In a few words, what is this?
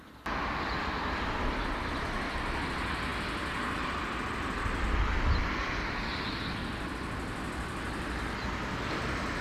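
jet airliner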